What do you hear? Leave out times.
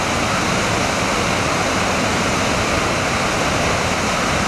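Christine Falls, a waterfall plunging through a narrow rock gorge, rushing in a steady, loud wash of water noise.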